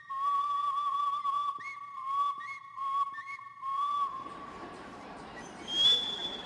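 A whistle-like tune, held mostly on one high wavering note with short jumps to higher notes, that stops about three and a half seconds in. It gives way to the murmur of an outdoor crowd, with a brief sharp high tone near the end.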